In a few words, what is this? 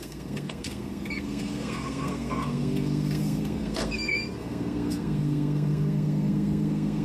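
car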